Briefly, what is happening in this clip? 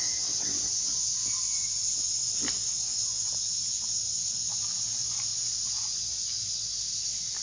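Steady high-pitched drone of insects in the surrounding forest.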